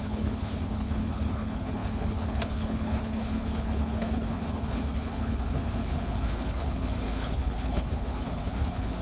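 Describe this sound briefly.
Interior of a Scania double-decker bus on the move: the engine runs at a steady speed under a constant low rumble of road and tyre noise.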